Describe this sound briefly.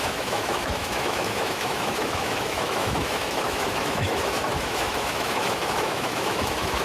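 Steady rain falling on a corn field, with drops dripping off a roof edge close by as scattered sharp ticks, and a few low thumps.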